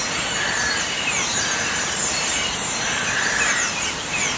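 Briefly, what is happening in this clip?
Diced onions sizzling in hot oil in a stainless steel pot, a steady crackling sizzle.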